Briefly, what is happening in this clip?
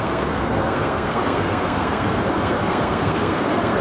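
Stream water rushing over rocks in a small whitewater cascade: a steady, loud rush.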